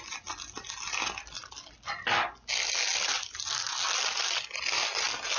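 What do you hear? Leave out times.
Plastic packaging crinkling and rustling as it is pulled and torn open to unwrap an apron.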